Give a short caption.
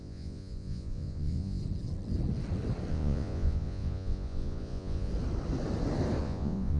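Wind buffeting the microphone over the wash of breaking surf.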